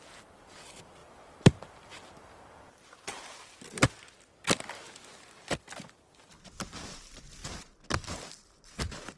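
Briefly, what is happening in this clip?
Dry dead branches snapping as they are broken by hand: a run of sharp cracks.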